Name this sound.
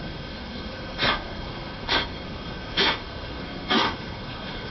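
cat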